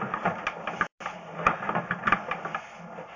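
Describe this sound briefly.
Sewer inspection camera's push cable being fed down a drain pipe, with irregular clicking and rattling as it runs.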